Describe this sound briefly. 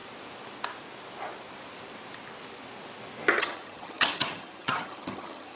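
Plastic LCD bezel of an Acer Aspire One D250 netbook being pried off the screen lid: a couple of faint clicks.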